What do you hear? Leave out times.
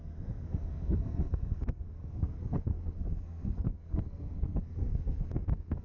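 Wind buffeting the camera microphone in irregular gusts while riding a Honda Gold Wing motorcycle, over the low, steady hum of the bike's engine and tyres.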